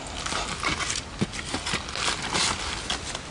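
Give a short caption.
Small fire of dry twigs crackling, with irregular snaps and light rustling of sticks and leaves.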